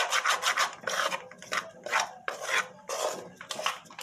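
Metal spoon scraping and stirring dry flour against the bottom of a large metal pot as the flour is toasted, in quick repeated rasping strokes, a few a second, easing off in the second half.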